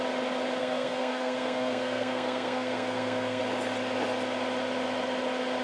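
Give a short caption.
Hakko soldering smoke absorber (a small fume-extractor fan) running steadily: a constant hum with an even airy hiss.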